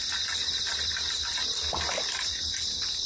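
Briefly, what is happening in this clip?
Crickets chirring in a steady high-pitched chorus, with scattered faint clicks and ticks.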